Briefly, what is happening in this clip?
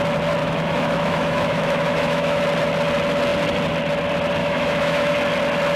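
A quieter, even rushing noise.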